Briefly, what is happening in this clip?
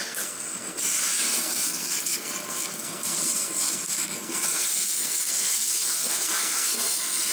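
Cordless impact wrench rattling in short bursts on the chassis bolts.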